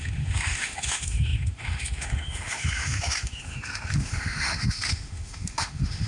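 Water and mud sloshing and splashing as hoes and a shovel dig through a flooded drainage ditch and workers wade in it, with scattered scrapes and knocks over an uneven low rumble.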